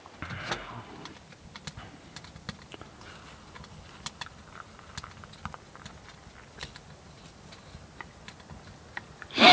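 Light, scattered clicks and taps of hands handling small objects. About nine and a half seconds in comes one brief, louder sound whose pitch bends up and then down.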